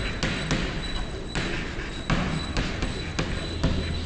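Chalk writing on a blackboard: irregular sharp taps, about two a second, as the chalk strikes the board, with faint scratching between them.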